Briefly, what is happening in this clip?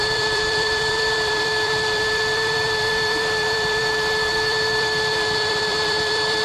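Milwaukee cordless drill running steadily under load as a cobalt twist bit bores through quarter-inch steel without a pilot hole: a steady, high-pitched whine that holds its pitch, dipping slightly just before the drill stops.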